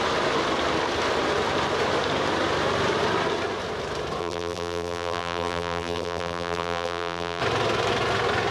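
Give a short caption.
Bruks 1006 ST drum chipper, powered by its own 720 hp engine, running loud while chipping forest waste: a steady engine drone under a continuous grinding rush that eases briefly a few times.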